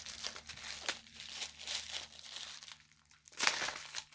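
Clear plastic packing wrap crinkling as it is unwrapped by hand, a dense run of small crackles, a short lull, then one loud rustle near the end.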